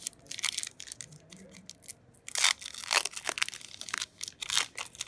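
Foil wrapper of a Pokémon Chilling Reign booster pack being torn open and crinkled by hand, an irregular run of crackling rips, loudest a little past halfway through.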